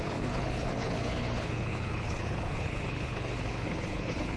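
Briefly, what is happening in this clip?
Dual-sport motorcycle engine running steadily under way on a gravel track, with wind rushing over the microphone.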